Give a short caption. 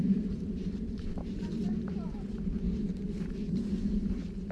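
Footsteps of a person and a dog walking on a leaf-strewn dirt path, with the steady rustle and handling noise of a camera carried along.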